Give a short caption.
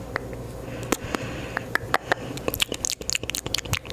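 Close-miked mouth sounds.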